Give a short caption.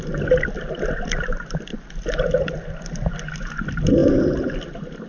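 Muffled underwater sound recorded by a camera submerged over a coral reef.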